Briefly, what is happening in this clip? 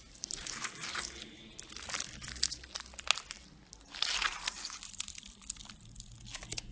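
Foam-bead slime squeezed and kneaded by hand, its beads crackling and popping in bursts of crunchy clicks, with short pauses between squeezes.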